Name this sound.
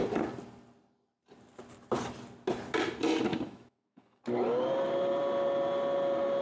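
stand mixer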